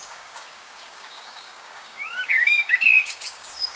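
Bird chirps: a short cluster of quick rising and falling notes a little after two seconds in, lasting about a second, over a faint steady hiss, with a thin high chirp near the start and another near the end.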